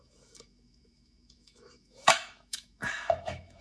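Drinking from a plastic cup of ice water: a quiet start, then one sharp clack a little past halfway and a short breathy sound soon after.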